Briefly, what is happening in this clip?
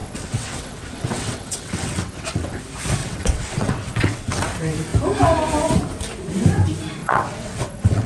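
Footsteps and shoe scuffs on the stone floor of a narrow rock tunnel, with scattered knocks and rubbing as people brush the walls, over a low rumble of handling noise.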